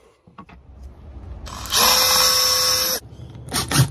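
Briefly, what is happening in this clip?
Makita cordless drill driving screws into pine boards.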